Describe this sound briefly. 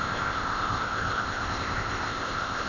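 Rubber wellington boots wading through shallow running water, with water sloshing steadily around them. An occasional sharper splash stands out.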